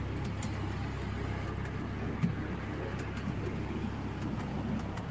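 Miniature railway train running along the track, heard from an open passenger car: a steady rumble and rattle of the running gear with scattered sharp clicks.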